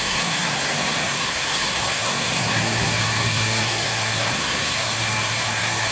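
Water from a garden hose running into a plastic barrel chicken waterer as it fills: a steady rushing with a low hum underneath.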